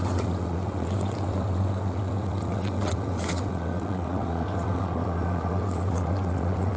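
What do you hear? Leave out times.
A steady low hum with scattered light ticks.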